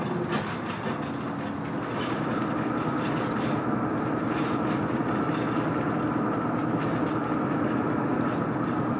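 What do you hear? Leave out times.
Inside a moving route bus: the engine and drivetrain run with a steady whine over road noise and occasional rattles.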